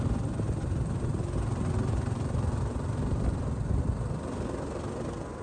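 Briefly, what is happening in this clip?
Coleman minibike's small single-cylinder four-stroke engine running under throttle while riding, with rushing air noise.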